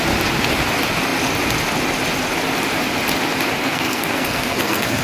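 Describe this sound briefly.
Heavy rain falling steadily, a dense even hiss with scattered sharp ticks of drops striking nearby surfaces.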